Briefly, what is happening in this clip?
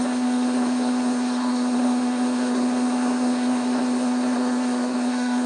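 Silvercrest 1200 W hot-air popcorn maker running, its fan motor giving a steady hum with a rush of blown air.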